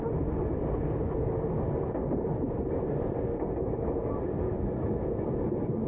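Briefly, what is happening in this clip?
Inside a Tokyu 9020 series electric commuter train under way: a steady, loud rumble of wheels on rail, with a faint steady hum from the running gear.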